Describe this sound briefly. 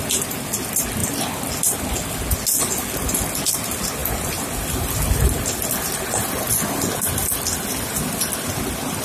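Rain falling, with many individual drops tapping sharply close by over a soft steady hiss.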